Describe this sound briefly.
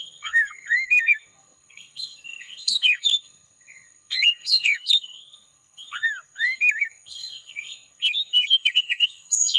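Black-breasted oriental magpie-robin (kacer) singing in short, rapid phrases of whistles, chirps and trills.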